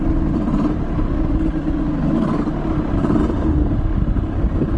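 Two-stroke 50 cc Minarelli engine of an Aprilia RX 50 running at steady revs while riding, its note holding even.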